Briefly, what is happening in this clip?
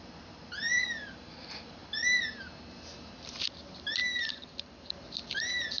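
A very young kitten meowing repeatedly, calling for its mother.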